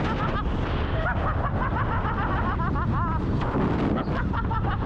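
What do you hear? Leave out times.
Wind buffeting the microphone of a rider on an electric motorcycle at speed: a steady, loud rush with a heavy low rumble.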